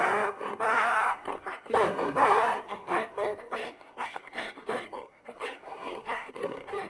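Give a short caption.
Gorilla vocalising.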